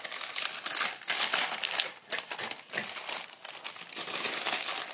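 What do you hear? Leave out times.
Tissue paper crinkling as hands fold it over packaged snacks in a cardboard subscription box.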